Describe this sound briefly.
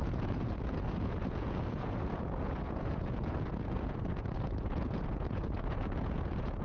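Steady rush of wind buffeting the microphone on a moving motorcycle, with the bike's running noise blended in beneath it.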